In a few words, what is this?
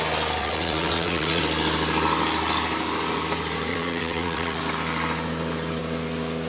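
vehicle engine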